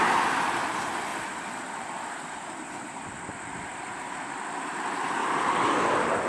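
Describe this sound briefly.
Road vehicles driving past one after another: an engine grows louder and rises in pitch as it approaches.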